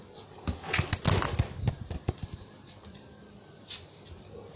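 A football being touched and bounced on a hard floor during ball-control skills: a quick run of knocks starting about a second in, then one more knock near the four-second mark.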